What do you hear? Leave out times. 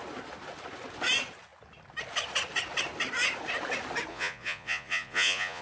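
White domestic duck quacking in alarm.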